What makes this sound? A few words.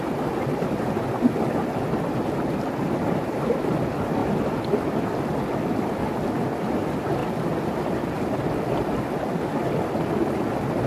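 stream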